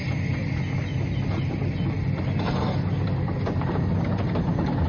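A 7¼-inch gauge live-steam locomotive running toward the listener with a steady low rumble and hiss. From about halfway through, a quickening series of sharp clicks joins in and the sound grows louder as it comes closer.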